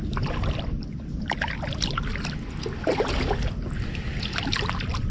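Kayak paddle strokes: the blade dipping and pulling through the water with splashes and drips, over a steady low rumble.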